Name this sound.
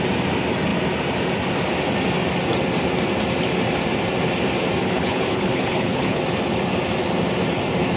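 excavator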